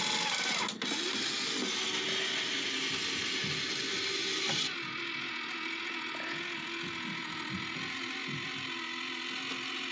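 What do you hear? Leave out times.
Small electric motors of a toy mini claw machine running as the claw, holding a ball, is driven across the cabinet.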